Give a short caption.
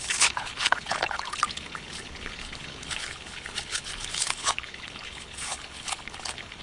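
Knife peeling the dry, papery skin off a red onion: irregular crisp crackles and scrapes, with water trickling and dripping into a basin below.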